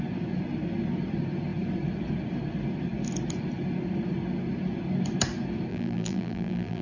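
Small sharp metallic clicks as a hook pick works the pin tumblers of an Ace padlock under tension, about half a dozen spread over the second half, the loudest about five seconds in, over a steady low hum.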